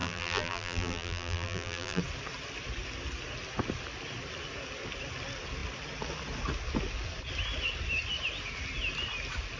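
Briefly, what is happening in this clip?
Outdoor pond-side ambience: wind rumbling on the microphone over a soft steady hiss, with scattered small clicks of fishing tackle being handled as the rod is cast and reeled.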